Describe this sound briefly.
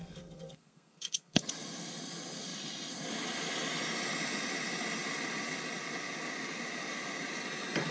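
Brazing torch flame burning with a steady hiss as it heats the copper refrigerant line joints, with a few sharp knocks of metal tools on the tubing.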